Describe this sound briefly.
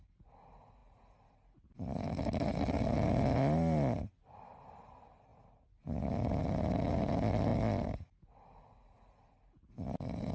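Long-haired white kitten snoring in its sleep.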